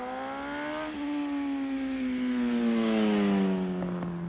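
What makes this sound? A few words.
motorcycle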